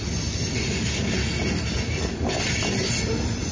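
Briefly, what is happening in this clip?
Loaded coal hoppers of a freight train rolling past: a steady rumble of steel wheels on rail, with high-pitched wheel squeal that swells at times and a few sharp clacks.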